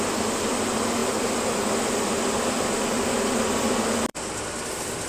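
Lorry's diesel engine and road noise heard inside the cab: a steady drone with a low hum. About three and a half seconds in it breaks off sharply and comes back a little quieter.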